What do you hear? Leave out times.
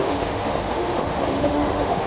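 Steady rain falling on a wet paved lane and the buildings around it, an even hiss of water, with faint wavering tones and a low hum in the background.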